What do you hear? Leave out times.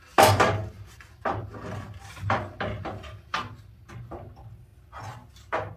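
Aluminium Be Cool radiator being lowered into a car's radiator core support by hand.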